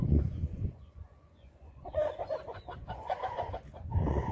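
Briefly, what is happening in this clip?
Farmyard poultry calling.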